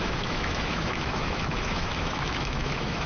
Florac, Manoir du Gralhon with a lot of wind
Florac, France, 14 July